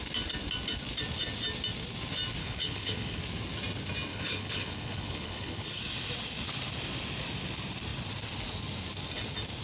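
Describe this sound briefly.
Meat slices sizzling on a hot flat griddle.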